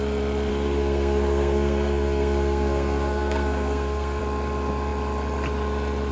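Harvest Right premier oil vacuum pump running steadily with an even, relatively quiet hum, pulling vacuum on the freeze dryer chamber during its startup test.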